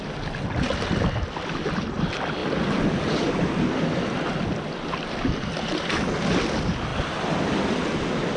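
Small sea waves washing and splashing around a person's legs in shallow surf, with wind buffeting the microphone.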